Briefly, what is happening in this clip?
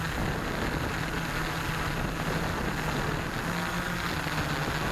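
Model airplane's motor and propeller running steadily in flight, heard from the plane's onboard camera, with wind rushing over the microphone. The drone of the propeller holds one even pitch.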